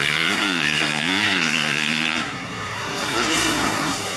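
Motocross bike engine revving hard through a corner, its pitch rising and falling with the throttle. It drops away after about two and a half seconds, and a fainter bike revs up and down near the end.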